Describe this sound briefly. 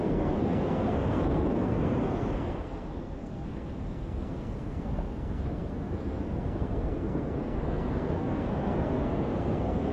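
Ocean surf breaking and washing up a sandy beach, the rush swelling and easing as each wave comes in, with wind on the microphone adding a steady rumble.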